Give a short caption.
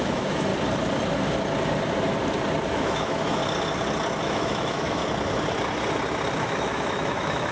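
Diesel engines of heavy trucks running as they pull past slowly one after another, a steady drone throughout.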